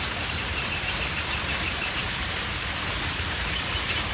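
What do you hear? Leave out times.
Small stream flowing steadily over stones, with faint high chirps repeating in the background.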